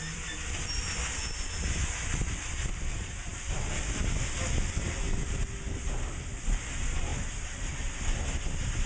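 Steady hiss of steam over a low rumble in the cab of Santa Fe 3751, a 4-8-4 steam locomotive.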